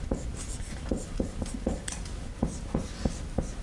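Marker writing on a whiteboard: faint, irregular short taps and squeaks as the letters are stroked out.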